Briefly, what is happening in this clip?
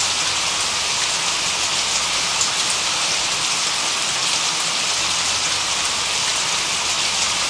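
Steady rain falling: an even hiss with faint scattered drop ticks, unchanging throughout.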